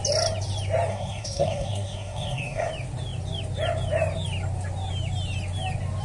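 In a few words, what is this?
chicken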